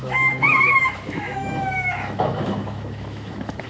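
A rooster crowing once: a single crow of about two seconds that steps up in pitch, holds, and falls away at the end.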